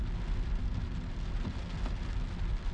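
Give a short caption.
Heavy rain falling on a moving car's windshield and roof, heard from inside the cabin as a steady hiss over the low, even rumble of the car driving on the wet road.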